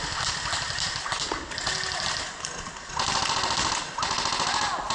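Airsoft rifle firing on full auto: two loud, rapid bursts of about a second each, starting about three seconds in, with scattered single shots clicking before them.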